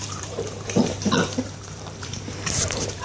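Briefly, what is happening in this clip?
Norwich Terrier gnawing a bone: scattered crunches and clicks of teeth on bone, irregular, with short pauses between.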